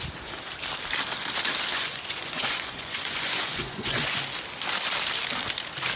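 Footsteps crunching and rustling through dry fallen leaves and brush, in a string of uneven crackly steps.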